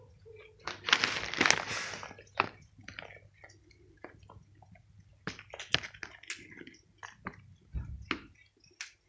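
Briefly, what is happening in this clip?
Stray cats crunching dry kibble off stone paving.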